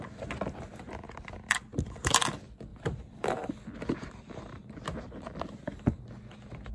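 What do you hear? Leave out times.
Handling noise in a boat's engine compartment: irregular thunks, knocks and clicks as the camera is moved and set in place and parts are handled.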